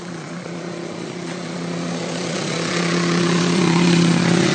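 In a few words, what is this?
vehicle engine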